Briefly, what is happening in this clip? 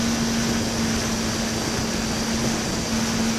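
An RC park flyer's electric motor and propeller run at a steady drone, heard from a camera strapped in the plane's cockpit, under heavy wind rush.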